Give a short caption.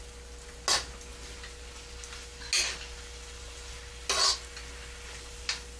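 A cooking utensil knocking and scraping against a wok while pepper steak is stirred and mixed, in short, irregular clanks, a few of them louder clusters.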